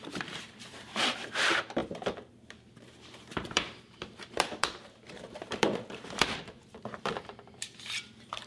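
Handling noise as a plastic pistol case and its box are opened and a stainless Beretta 92FS pistol is lifted out: irregular clicks and knocks of plastic and metal, with a short rustle about a second in.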